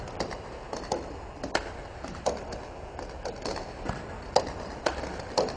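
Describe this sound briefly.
Table tennis balls clicking in a quick, steady run.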